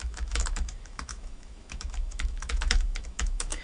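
Typing on a computer keyboard: irregular key clicks in quick runs, over a low steady hum.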